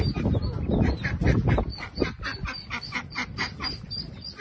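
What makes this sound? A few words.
duck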